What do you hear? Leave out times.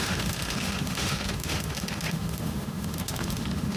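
A pot of soup boiling over a small wood-burning box stove, with the fire crackling and popping.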